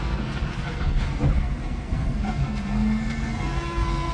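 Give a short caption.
5-ton electric forklift working at a trailer load: its motors and hydraulics whine in short spells that rise and fall, over a steady low rumble.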